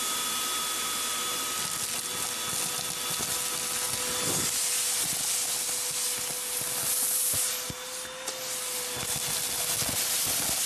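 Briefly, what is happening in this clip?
Vacuum cleaner running with a steady whine, its orange wand sucking gritty dust and small debris off a hardwood floor. Scattered crackles and rattles come from debris going up the tube.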